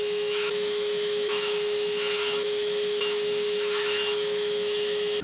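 Table saw running with a steady hum while short maple pins are cut to length in a crosscut jig: a series of brief cutting bursts about a second apart. The sound stops suddenly near the end.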